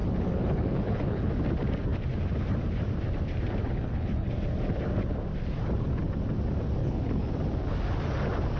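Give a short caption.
1980 Honda CB750F's air-cooled inline-four running at highway cruise, its exhaust note steady and slowly rising.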